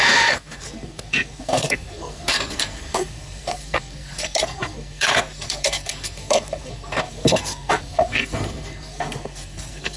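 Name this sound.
food chopper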